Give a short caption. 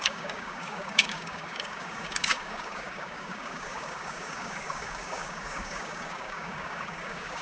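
Shallow river running over stones in a steady wash.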